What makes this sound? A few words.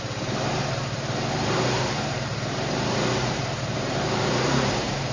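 scooter engine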